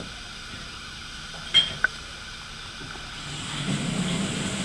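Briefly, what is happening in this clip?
A kitten moving about in a woven plastic shopping bag: light crackles and rustles of the bag over a steady hiss.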